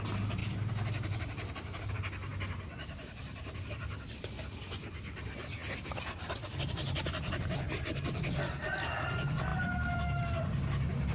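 Rottweiler puppies panting and scuffling in play as they mouth and chew a person's hand, louder in the second half.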